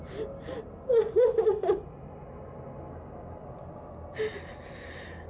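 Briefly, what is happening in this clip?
A woman whimpering in short, broken sobs.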